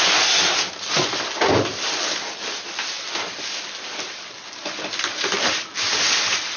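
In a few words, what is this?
plastic wrap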